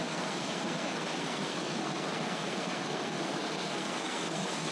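Steady, even outdoor background hiss with no distinct sounds in it.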